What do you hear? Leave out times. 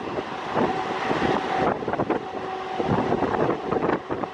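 Electric multiple-unit local train running at speed, heard from its open doorway: a dense, rattling clatter of wheels and coach over the track, with wind buffeting the microphone.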